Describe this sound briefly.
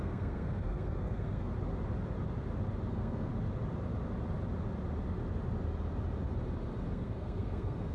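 Steady low rumble of a car driving, with road and engine noise heard from inside the cabin.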